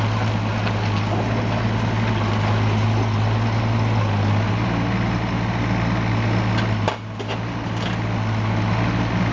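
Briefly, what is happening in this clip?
Volvo EC15B mini excavator's diesel engine running steadily while the boom and arm are worked.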